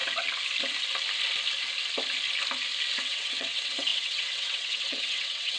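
Cubes of pork sizzling in hot oil in a pan, with scattered knocks and scrapes of a wooden spatula stirring them against the pan.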